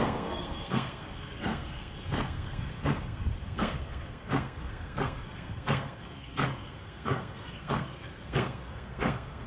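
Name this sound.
steam locomotive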